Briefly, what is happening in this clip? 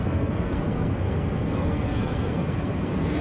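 City street background noise: a steady low rumble of distant traffic.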